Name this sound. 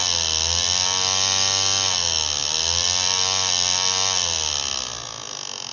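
hard drive motor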